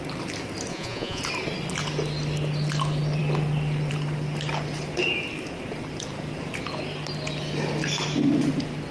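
Soft eating sounds: chewing on mouthfuls of khichuri, with scattered small wet clicks and smacks as fingers mix food on a steel plate, over a steady low hum.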